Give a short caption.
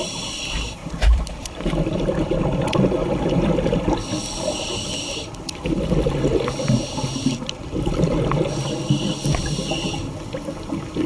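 Scuba diver breathing through a regulator, heard through an underwater camera housing.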